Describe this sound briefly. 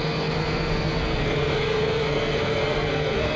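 Electric motors and propellers of an M:TECH Sky Drone Plus toy quadcopter whining steadily in flight, heard up close from the drone itself. The pitch dips and swings briefly several times as the throttle changes.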